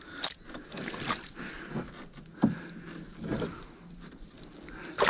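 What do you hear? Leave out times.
Water splashing and dripping, with knocks against the canoe hull, as a carp shot with a bowfishing arrow is hauled up alongside on the arrow, tangled in weeds.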